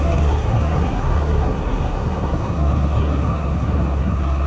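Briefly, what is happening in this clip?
Motorcycle engine running steadily while riding slowly in city traffic, with road noise, heard from a microphone on the bike.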